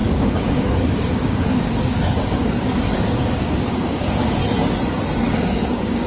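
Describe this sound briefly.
Freight train of intermodal well cars rolling past on the near track: a steady rumble of steel wheels on the rails, with some clatter from the cars.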